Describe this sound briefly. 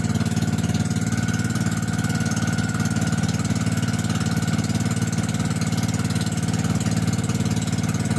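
Engine of a motorized outrigger boat (pump boat) running steadily under way, with wash and wind noise over it.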